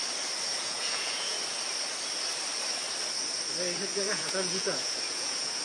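Steady, high-pitched insect chorus of crickets or cicadas. Faint voices come in briefly about four seconds in.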